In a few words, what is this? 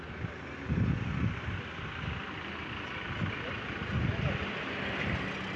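vehicle horn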